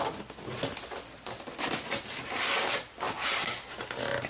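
A cardboard box being handled and its lid lifted open: scattered rustles and light taps and scrapes of cardboard.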